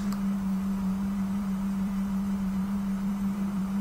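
A faint, steady low hum on a single pitch, with nothing else over it.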